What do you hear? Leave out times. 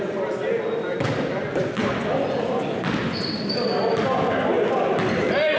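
Echoing gym sound of a basketball game: players' voices calling out over a ball bouncing on the hardwood floor, with sharp knocks and short high squeaks.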